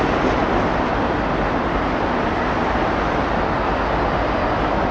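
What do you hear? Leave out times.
Steady jet noise of a Boeing 787-9's GEnx-1B engines low on final approach to land, an even rushing sound with no rise or fall.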